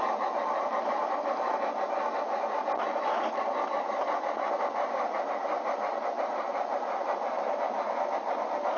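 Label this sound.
model train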